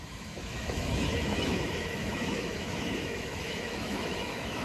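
Two coupled Southern Class 377 Electrostar electric trains pass through the station at speed. The rush of wheels on rail swells about a second in as the train arrives, then stays loud while the coaches go by close to the platform.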